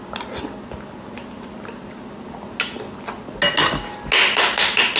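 Close, wet chewing and lip-smacking of someone eating a mouthful of rice and soup. It is quiet at first, then a run of sharp smacking clicks comes in the second half, about two or three a second.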